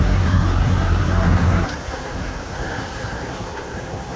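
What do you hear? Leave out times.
Off-road 4x4 jeep's engine running steadily with road noise.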